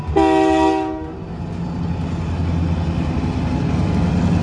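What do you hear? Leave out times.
Diesel freight locomotives passing a grade crossing.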